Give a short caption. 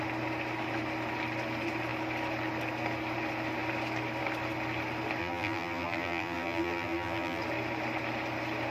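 Chicken liver adobo simmering in a pot, with small bubbling pops over a steady mechanical hum.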